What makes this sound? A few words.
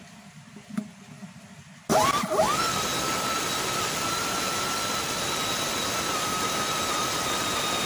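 buffing tool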